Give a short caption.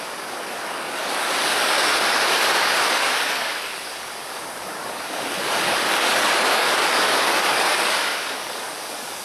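Black Sea surf.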